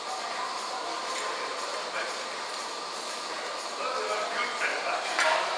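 Gym background: a steady murmur of distant voices, with a sharp metallic clink about five seconds in.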